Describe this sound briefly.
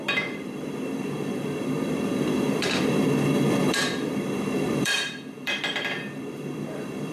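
Hand hammer striking a red-hot steel cleaver blade on an anvil, each blow ringing.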